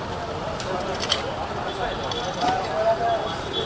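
Indistinct voices of people talking in the background, with one sharp knock about a second in and a faint steady high tone for part of the time.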